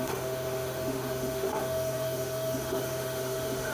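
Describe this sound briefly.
Electric pottery wheel motor humming steadily while a wire loop trimming tool scrapes ribbons of leather-hard clay from the foot of an upturned bowl, with a few faint ticks.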